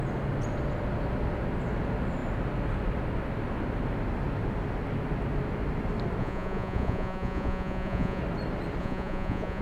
Ljubljana Castle - city soundscape at 11am
city heard from Ljubljana castle at 11am: chuchbells, trains, cars...
(Sony PCM D50, DPA4060)